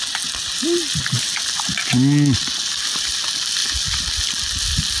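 Frying pan on a portable butane camp stove sizzling steadily with fine crackles, with a short murmur from a man's voice about two seconds in.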